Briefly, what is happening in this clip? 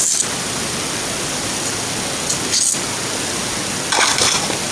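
Brief scraping and scratching sounds, about seven in all.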